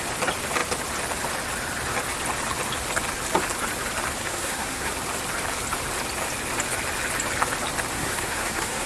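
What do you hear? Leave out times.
Frogs calling in steady rain.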